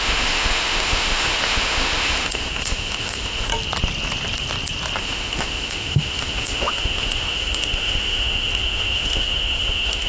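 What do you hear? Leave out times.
A steady high-pitched chorus of frogs calling, with scattered light ticks of raindrops over a faint patter of rain.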